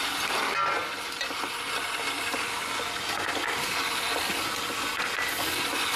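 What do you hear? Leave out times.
Cauliflower patties frying in hot oil in a pan, a steady sizzle, with several light clinks of a utensil against the pan and bowls.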